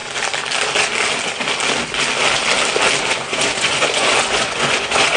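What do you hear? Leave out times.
Plastic mailing bag crinkling and rustling as a parcel is opened by hand, a dense run of irregular crackles.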